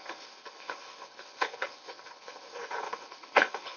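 Hands working at a cardboard advent calendar compartment to get the item out: scattered small clicks and rustles, with one sharper click a little before the end.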